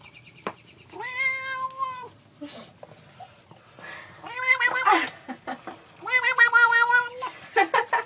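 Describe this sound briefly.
Domestic tabby cat meowing loudly and insistently.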